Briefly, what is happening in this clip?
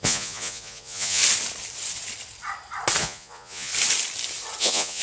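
Hammer blows breaking apart an old wooden crate.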